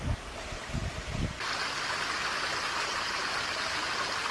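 A few low thuds, then from about a second and a half in a shallow stream runs steadily over stones.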